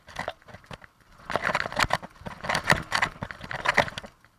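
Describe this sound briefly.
Mountain bike clattering and rattling as it rides down a bumpy leaf-covered forest trail.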